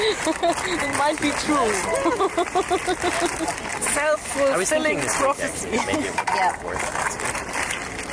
london fields postmove
love of annas laughter